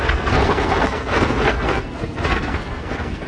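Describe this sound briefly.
Strong wind gusts buffeting a hot tent, heard from inside: a loud rumbling roar that surges and eases, with frequent sharp snaps and flaps of the tent fabric.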